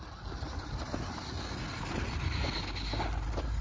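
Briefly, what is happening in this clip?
A WPL D12 1/10-scale RC kei truck driving over loose gravel and dirt: its small electric motor and gears whine in and out, with scattered sharp clicks and crunches from the tyres on stones.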